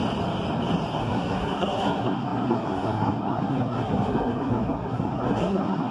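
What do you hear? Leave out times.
Electric commuter train heard from inside the carriage while running along the track: a steady rumble and rattle of wheels on rails, with a few faint ticks.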